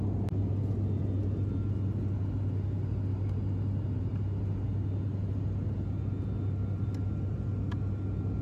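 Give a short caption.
Cabin noise of an ATR 72-500 turboprop in cruise: a loud, steady drone led by the low hum of its six-bladed propellers, with engine and airflow noise beneath.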